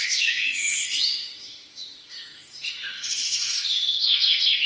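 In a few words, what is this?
birds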